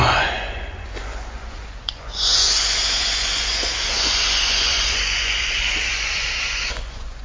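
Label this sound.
blowing smoke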